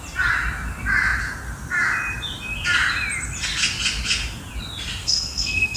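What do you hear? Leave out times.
Mixed birdsong in park woodland: several birds chirping and calling high.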